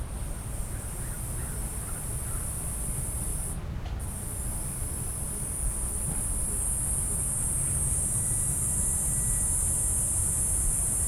Sound effects > Vehicles
Crickets Interupted by Amazon Van 07142025
Crickets start but are interrupted by an Amazon van in Davis.
Amazon, van